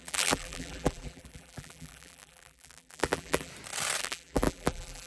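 Consumer aerial fireworks going off: a string of sharp bangs as shells launch and burst, bunched at the start and again from about three to four and a half seconds in, with crackling hiss between the bangs.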